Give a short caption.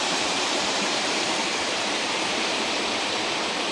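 The Chattooga River's water rushing steadily over shallow rocky riffles, an even, unbroken hiss.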